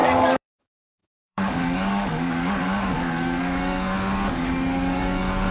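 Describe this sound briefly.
Formula 1 car engine sound heard from an onboard camera: the 2015 Toro Rosso's V6 turbo-hybrid running along a street circuit, its pitch stepping up and down with gear changes.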